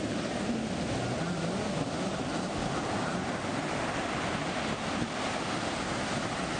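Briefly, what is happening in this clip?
Heavy surf breaking and washing in, with wind buffeting the microphone.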